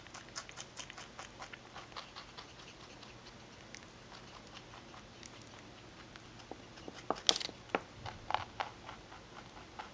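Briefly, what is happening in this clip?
Mini Rex rabbit chewing fresh cilantro: a fast, even run of crisp clicks from its teeth working the stems.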